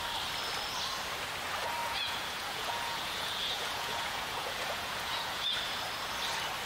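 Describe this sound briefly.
Small waves lapping softly at the reedy lakeshore, a steady gentle water sound, with small birds chirping faintly in the background.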